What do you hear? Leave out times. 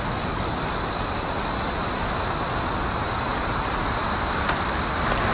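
Crickets chirping in a steady, even pulsing rhythm over a constant background hiss, a night-time insect chorus.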